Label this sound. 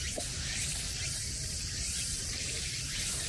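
insects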